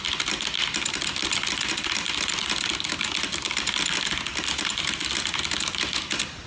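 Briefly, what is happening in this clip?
Very fast typing on an iKBC CD87 mechanical keyboard with Cherry MX Brown switches (tactile, non-clicky).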